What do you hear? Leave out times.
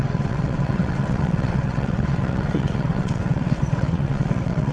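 A vehicle engine running steadily at speed, a low drone with a fast even pulse, under wind and road noise.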